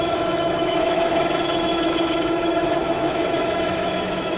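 Electric winch motor of a homemade ute-mounted boat loader running at a steady pitch, winding out its cable as an aluminium dinghy is lowered off the canopy rack.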